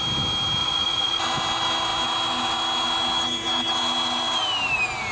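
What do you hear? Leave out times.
Small electric air pump inflating an inflatable boat through a hose: the motor runs with a steady whine, is switched off and winds down with falling pitch.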